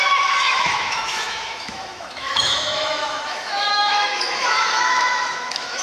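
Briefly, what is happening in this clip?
Children's voices shouting and calling out over one another in a large gym hall during a dodgeball game. Several thuds of the ball striking the floor or a player are heard among them.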